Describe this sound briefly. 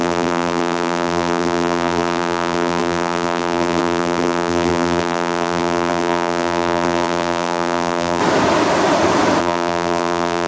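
Steady rush of water pouring over a river weir.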